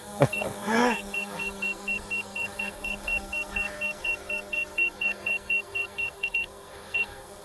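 Rapid high-pitched beeping, about five beeps a second, from the Autel EVO drone's controller, the warning it gives while it reports a hill in the way; near the end the beeps slow to about two a second. Under it, the steady whine of the drone's propellers as it hovers close by.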